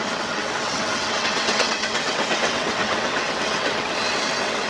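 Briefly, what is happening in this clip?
Empty intermodal spine cars rolling past, their steel wheels running steadily over the rails with a clattering beat and a faint, on-and-off high-pitched wheel squeal.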